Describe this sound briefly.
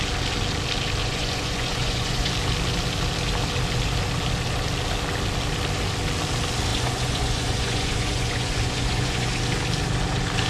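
Centrifugal water pump running with a steady motor hum over the rush of flowing water.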